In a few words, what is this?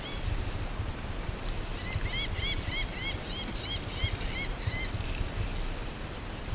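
bird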